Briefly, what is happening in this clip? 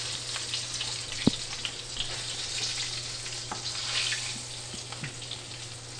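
Battered bass pieces frying in hot oil in a pan, a steady sizzle with small pops and crackles; the pieces are browned and ready to come out.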